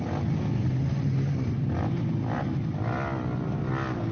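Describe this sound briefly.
Trail motorcycle engines revving up and down over and over, the bikes labouring under load as they struggle for grip in mud on a steep muddy climb.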